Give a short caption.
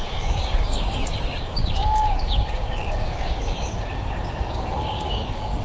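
Birds calling over outdoor ambience.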